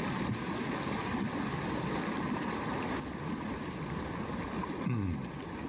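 Steady rushing of a mountain stream, with a few short falling tones over it.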